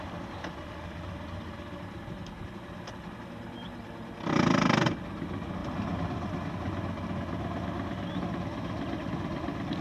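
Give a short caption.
Outboard motor of a rigid-inflatable boat running steadily.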